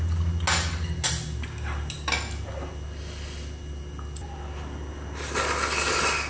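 Utensils clinking against a bowl and pot several times as ramyun noodles are served out, then a second-long slurp from the bowl about five and a half seconds in.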